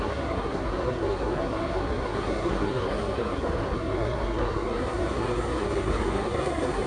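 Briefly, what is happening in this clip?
Two Class 90 electric locomotives hauling a container freight train at low speed, a steady rumble of motors and wheels on rail that grows slightly louder as the train comes nearer.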